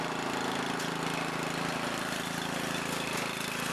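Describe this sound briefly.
Walk-behind brush hog's gasoline engine running steadily while it is pushed through tall grass and small saplings.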